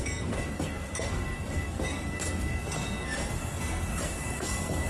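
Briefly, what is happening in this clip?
Metra bilevel commuter train, cab car leading, arriving and rolling past along the platform, its wheels and cars rumbling and clacking.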